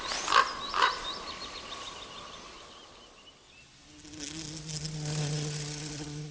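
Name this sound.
bumblebee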